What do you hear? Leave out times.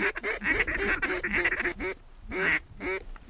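Many overlapping mallard-style quacks and chattering calls, loud and nearly continuous.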